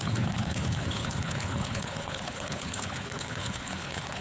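Heavy rain falling on a river: a steady hiss with many separate drop ticks close by. A low rumble under it fades in the first second or so.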